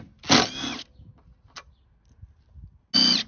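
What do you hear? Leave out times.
Cordless electric driver with a socket extension working a fender bolt.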